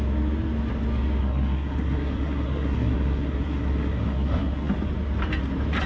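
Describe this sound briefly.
Volvo EC140 excavator's diesel engine running with a steady deep rumble.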